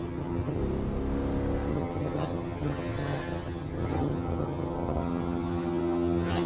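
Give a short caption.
LS1 V8 engine in a BMW E36 accelerating through the gears of its T56 manual gearbox, heard from inside the cabin. The engine note climbs, drops at each upshift, and climbs again several times.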